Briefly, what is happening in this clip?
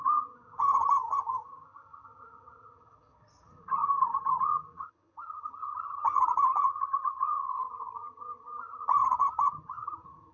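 Zebra dove (perkutut) cooing.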